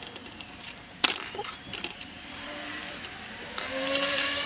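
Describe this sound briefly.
Small screws being worked out of a plastic shift boot trim panel by hand: scattered faint clicks and scrapes of plastic and metal.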